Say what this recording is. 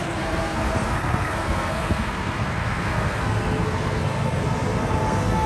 Sound effects > Vehicles
Sun Dec 21 2025 (13)
Car passing by in highway
highway, car, road